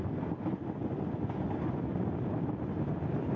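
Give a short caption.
Sri Lankan railcar T1 515 running along the track, heard from an open window: a steady rumble of wheels and engine with some wind across the microphone.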